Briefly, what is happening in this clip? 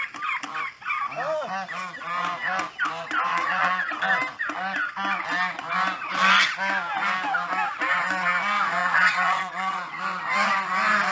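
A large flock of domestic geese honking without a break, many calls overlapping into one continuous din.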